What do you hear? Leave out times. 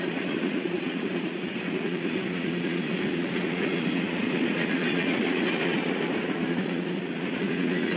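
Empty centerbeam flatcars of a freight train rolling past, a steady noise of steel wheels running on the rails that swells a little now and then.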